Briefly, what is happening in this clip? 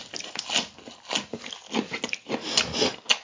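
Close-up mouth sounds of chewing a lettuce wrap of raw fish: repeated wet crunches and crackles of the leaf and flesh being bitten and mashed.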